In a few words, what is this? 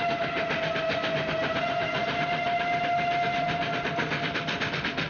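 steam train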